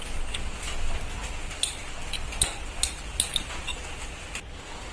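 Scattered light metallic clinks and ticks of a socket wrench and extension being handled and pulled off a diesel engine's cylinder-head bolts, at irregular intervals, with a low rumble underneath in the first second or so.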